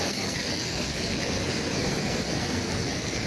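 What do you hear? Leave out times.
Steady rushing of a mountain waterfall close by, the even noise of falling water.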